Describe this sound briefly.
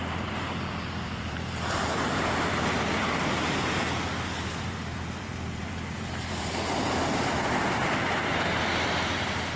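Ocean surf on a sandy beach.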